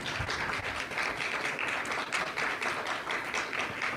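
Audience applauding, a steady patter of many hand claps.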